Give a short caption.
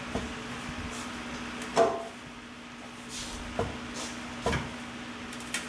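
Scattered wooden knocks and clunks as a wooden board is handled and shifted against the car's undercarriage.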